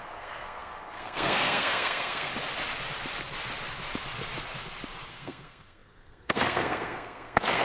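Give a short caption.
Firework battery (cake) firing.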